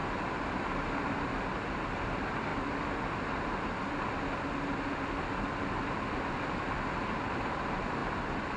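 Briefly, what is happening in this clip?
Steady rush of air over an Ikarus C42 microlight's cockpit as it glides with the engine off and the propeller stopped, with no engine sound.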